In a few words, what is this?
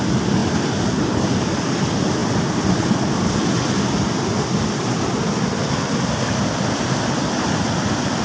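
waterfall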